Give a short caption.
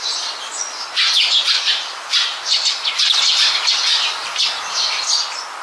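Small wild birds chirping.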